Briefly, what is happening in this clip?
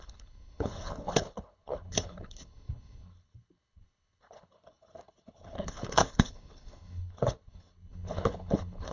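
Plastic-wrapped cardboard blaster boxes being handled and unwrapped: the wrap crinkles and crackles, with sharp clicks and taps of the cardboard.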